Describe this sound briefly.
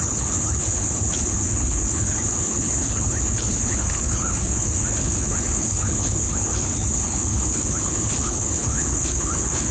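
Steady high-pitched drone of insects, with short rising bird chirps here and there over a low background hiss.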